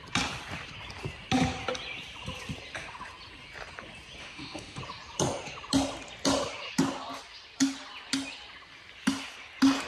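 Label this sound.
knocks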